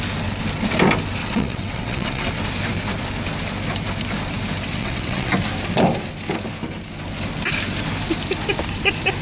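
Wiper blade being fitted onto its arm on a rain-wet windshield, heard from inside the cab: scattered clicks and knocks against the glass, one sharp knock about five and a half seconds in and a few quick ticks near the end, over a steady low hum.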